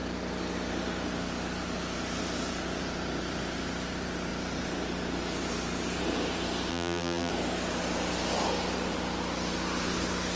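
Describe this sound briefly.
Pressure washer running steadily with its small gas engine humming, while the spray wand blasts water onto a carpet, a hiss of spray that swells and fades as the jet moves.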